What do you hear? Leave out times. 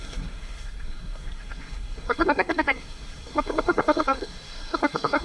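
Duck quacking: a run of about six loud quacks.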